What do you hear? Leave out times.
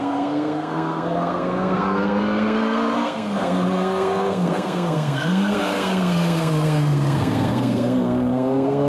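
A Group A Peugeot 205 rally car's engine driven hard through a slalom. The revs climb and drop sharply again and again as it accelerates, brakes and shifts between the cone chicanes.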